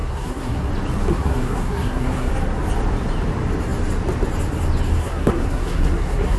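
Marker pen writing on a whiteboard, soft scratching strokes with a few small ticks, over a steady low hum of room noise.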